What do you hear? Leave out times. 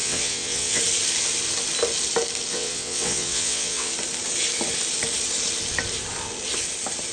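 Tomato wedges and spring onion whites sizzling in a hot non-stick wok while a wooden spatula stirs them, with scattered taps of the spatula on the pan.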